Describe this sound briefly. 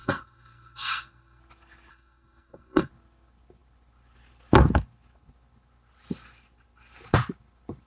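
Scattered knocks and clicks of things being handled at an open refrigerator.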